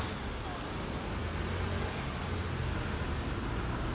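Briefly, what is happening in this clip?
Street traffic: a steady low rumble of cars and engines.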